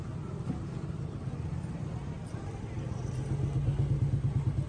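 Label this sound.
engine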